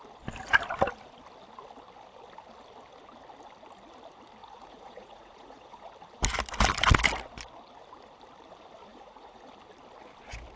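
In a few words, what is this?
stream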